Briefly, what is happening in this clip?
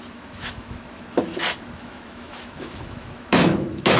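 Hammer striking the round head of a carriage bolt to drive it into a piece of wood: a few lighter knocks first.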